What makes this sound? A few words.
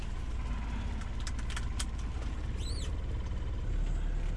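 van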